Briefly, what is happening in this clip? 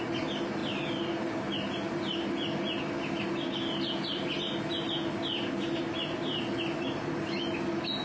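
Caged white-eye (pleci) singing.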